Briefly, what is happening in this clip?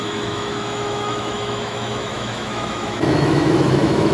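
Industrial water chiller running under test.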